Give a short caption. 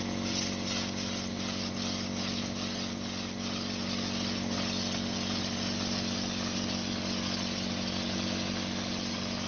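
The motor of a spray rig running steadily with a constant low hum, under the hiss of Chamberguard smoke-chamber coating being sprayed from the gun onto concrete block.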